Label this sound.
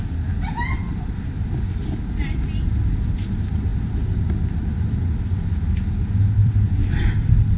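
traffic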